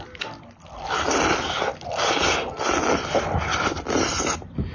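Braised pork rice being shovelled from a glass bowl into the mouth with chopsticks, close to the microphone: a few rushes of scraping, rustling sound that stop shortly before a single sharp click at the very end.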